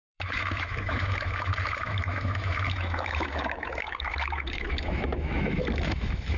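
Breaking-wave whitewater heard underwater through a camera's waterproof housing: a steady low rumble with dense crackling of churning bubbles. It starts suddenly just after the start and cuts off abruptly at the end.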